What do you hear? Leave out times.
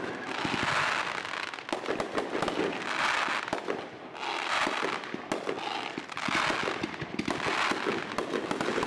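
Aerial fireworks shells bursting in quick succession: a continuous string of sharp bangs.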